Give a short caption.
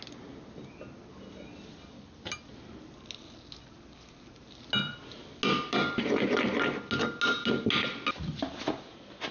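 Chicken pieces frying in a pan give a loud, steady sizzle while they are stirred with chopsticks.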